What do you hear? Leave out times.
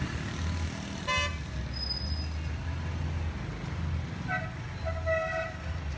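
Road traffic heard from inside a car: a steady engine and road hum.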